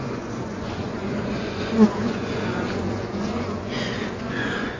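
Honeybees humming steadily on the combs of an opened hive, the colony crowding the frame. A short, louder sound breaks in about two seconds in.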